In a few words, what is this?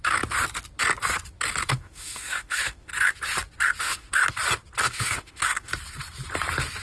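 scissors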